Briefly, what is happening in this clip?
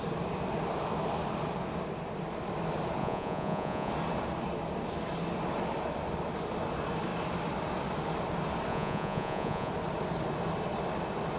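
Jet airliner engines running, loud and steady throughout.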